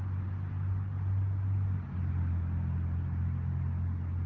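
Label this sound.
vehicle engine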